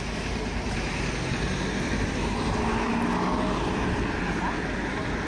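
Outdoor street ambience: a steady low rumble, louder around the middle, with faint voices.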